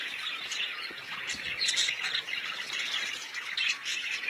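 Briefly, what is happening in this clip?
A flock of caged budgerigars chattering and squawking: many short, high calls overlapping without pause.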